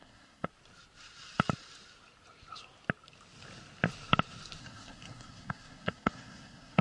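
Irregular sharp clicks and knocks from a baitcasting reel and rod, about a dozen of them, as the angler pumps the rod and tries to wind. The reel will not gain line against a heavy fish.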